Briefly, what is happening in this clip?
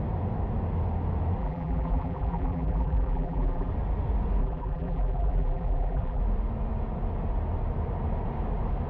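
Steady running noise of a MARTA subway car heard from inside the car: a continuous low rumble with a rushing band of wheel and track noise above it, unbroken throughout.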